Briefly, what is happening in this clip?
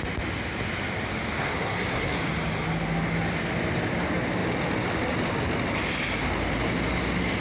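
Steady outdoor background noise from road traffic and small waves on a pebble beach, with a low engine hum passing now and then.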